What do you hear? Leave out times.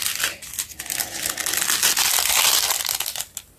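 Clear plastic sachets of round diamond-painting drills being handled and flipped, crinkling in irregular bursts.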